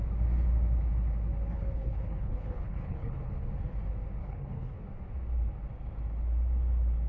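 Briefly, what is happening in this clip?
Hino Rainbow HR city bus running on the road, heard from inside the cabin.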